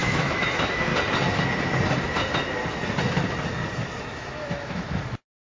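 Metra Electric bilevel electric commuter train passing: rushing wheel noise with a steady high tone and a few rail-joint clacks, fading as the last car goes by. Near the end the sound breaks off and a much quieter background follows.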